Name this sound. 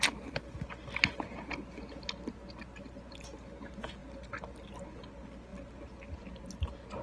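eating noodles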